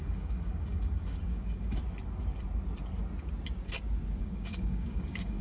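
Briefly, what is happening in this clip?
Close-up eating sounds: a person chewing a lemon pepper chicken wing.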